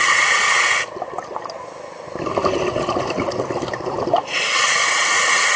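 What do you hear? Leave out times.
Scuba diver breathing through an open-circuit regulator: a hissing inhale alternates with a longer bubbling exhale, about three breaths in turn.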